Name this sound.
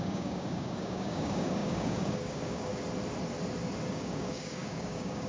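conveyor belt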